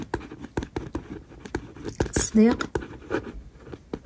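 Pen writing on paper: a quick run of small scratches and taps as Arabic words are handwritten.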